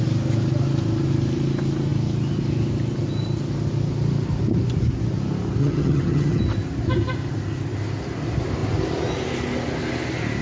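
A motor vehicle's engine running steadily with a low hum.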